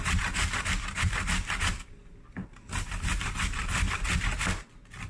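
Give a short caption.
Zucchini being grated by hand on a stainless-steel box grater.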